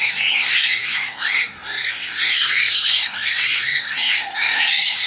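Many small cage birds chirping and squawking over one another in a loud, continuous chatter.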